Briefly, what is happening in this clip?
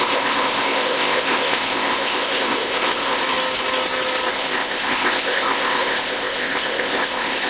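Orpat mixer grinder running steadily at speed, its stainless-steel jar grinding whole turmeric into powder: a steady motor whine over a grinding hiss.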